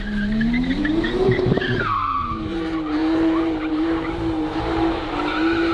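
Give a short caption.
Car engines revving hard while drifting.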